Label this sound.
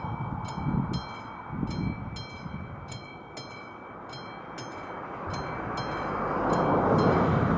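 crossing bell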